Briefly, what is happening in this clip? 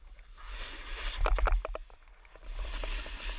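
Snowboard sliding and scraping through slushy spring snow on a mogul run, the hiss swelling and fading with each turn, with wind rumbling on the camera's microphone.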